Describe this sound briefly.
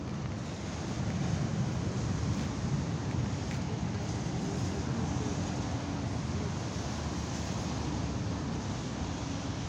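Outdoor seafront ambience: steady wind rushing over the microphone, mixed with surf and road traffic.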